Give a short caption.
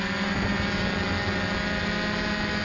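DJI F550 hexacopter's electric motors and propellers in flight, a steady hum of several stacked motor tones heard from the camera mounted on the frame.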